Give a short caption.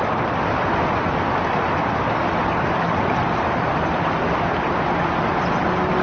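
Shallow gravel creek running steadily, a continuous rush of water.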